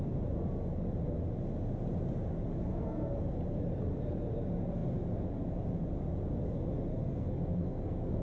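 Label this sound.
rumble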